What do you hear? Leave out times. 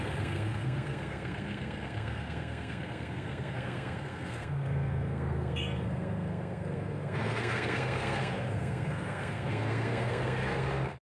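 Passenger jeepney on the move, heard from inside the open cabin: the engine runs with a low drone that shifts in pitch as it speeds up and slows, under a constant rush of road noise.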